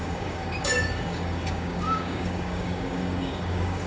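A single light clink of metal or glass about a second in, with a brief ring, over a steady low hum.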